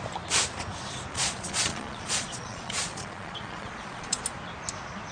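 Short hissing bursts of water spray over a bathing blue-fronted Amazon parrot, one every half-second to second, stopping about halfway through, with two sharp clicks a second later.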